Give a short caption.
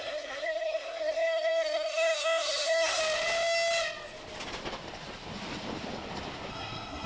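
Goods wagons rolling past at low speed, wheels clicking over the rail joints.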